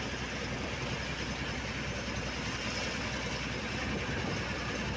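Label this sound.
truck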